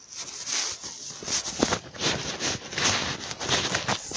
Via Fontesecco, LAquila AQ, Italia - a little walk during 2020 lockdown-04-01-2020
The bridge where i made this recording is still closed after the earthquake of 2009 in L'Aquila. Many people where doing little walks around there during the lockdown, but that day i was totally alone, so baiscally what you hear are my footsteps, some wind and a couple of cars moving in the streets under the bridge
Abruzzo, Italia, 1 April 2020